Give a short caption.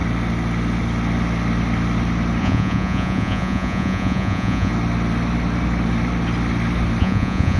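The 25 hp Kubota Tier 4 diesel of a Stag SE26-Z mini excavator runs steadily while the boom and bucket are worked, with a few faint clinks.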